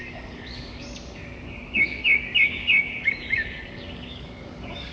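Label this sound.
bird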